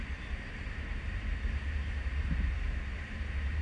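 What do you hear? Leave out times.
Cruise ship Serenade of the Seas under way at sea: a steady low rumble and rushing noise, with wind on the microphone.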